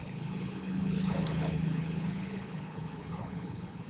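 A small engine runs steadily and grows louder for about a second and a half, starting about a second in. Light metallic clinks of a ladle in an aluminium pot of bakso meatballs sound over it.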